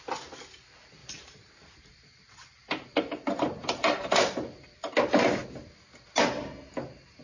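Metal clanking and scraping as steel parts and a welder's ground clamp are handled around a car's fender bracket. The knocks come in a burst through the second half, the loudest near the end.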